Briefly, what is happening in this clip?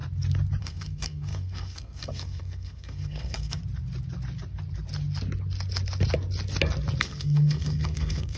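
Guinea pig chewing and tearing lettuce leaves: a fast, irregular run of small crunching clicks, over a faint low hum.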